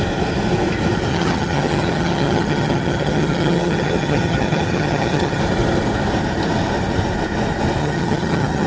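Battered fish fillets frying in a pot of hot oil over a propane burner: a steady sizzle that carries on throughout.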